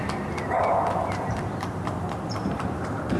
Reuterstrasse: Balcony Recordings of Public Actions - Public Clapping Day 02
Recorded from my balcony on a Sony PCM D100
Deutschland